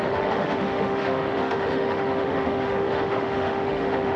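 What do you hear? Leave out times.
Longwall coal-face machinery running: a loud, steady mechanical din with a constant whine and a continuous rattling clatter.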